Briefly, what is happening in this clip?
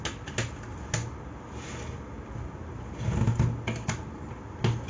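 Plastic CD jewel case being handled and opened, with the paper booklet worked out from under the front-cover tabs: faint scattered clicks and ticks of plastic.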